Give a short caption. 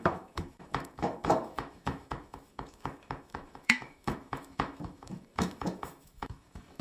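Rapid, even tapping.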